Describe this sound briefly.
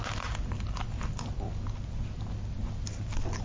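Close-miked biting and chewing of crispy deep-fried pork belly.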